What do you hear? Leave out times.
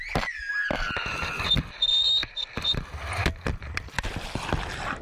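Ride down an enclosed tube water slide heard from a body-worn camera.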